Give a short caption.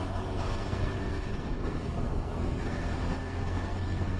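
Yezdi Adventure's single-cylinder engine running steadily while the motorcycle is ridden.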